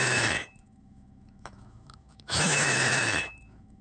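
Two hard blows of breath, each about a second long, through the stem of a small funnel holding a table tennis ball, each with a faint steady whistle. A single light click falls between the two blows.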